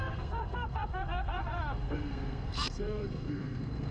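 Steady low rumble of a paramotor's engine and wind on the microphone in flight, with a man laughing over it in a quick run of short bursts during the first two seconds, and a brief hiss near three seconds.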